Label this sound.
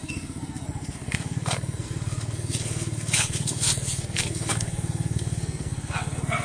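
engine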